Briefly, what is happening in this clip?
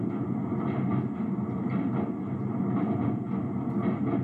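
Diesel switch engine running steadily as it rolls along the track, with light, irregular clicks of the wheels over rail joints.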